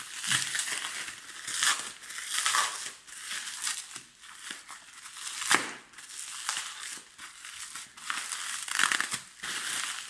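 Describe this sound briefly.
Bubble wrap and plastic packaging crinkling and crackling in irregular bursts as it is pulled apart and unwrapped by hand.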